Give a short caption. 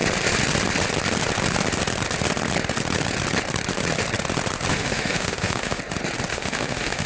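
Chrysanthemum ground fountain.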